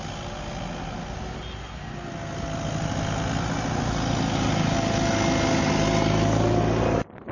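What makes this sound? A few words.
truck engine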